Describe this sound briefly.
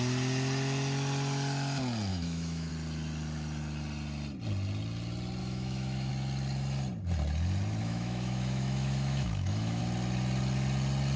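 Ford Ranger pickup's engine held at steady high revs through a burnout, its rear wheel spinning in place.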